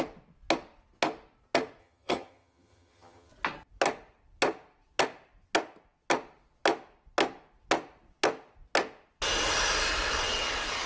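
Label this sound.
hammer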